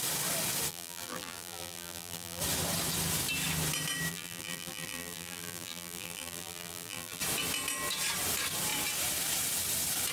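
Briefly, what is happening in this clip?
Eggs and chopped vegetables sizzling on a large flat metal griddle, with a long metal spatula scraping and striking the griddle plate.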